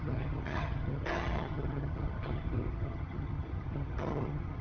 Homerton, London Borough of Hackney, London, UK - Bohemia Place